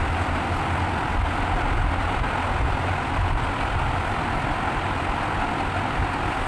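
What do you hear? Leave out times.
Steady background rumble and hiss with a low hum.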